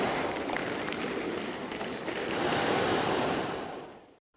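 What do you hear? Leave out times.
Steady rushing noise of wind on a camcorder microphone.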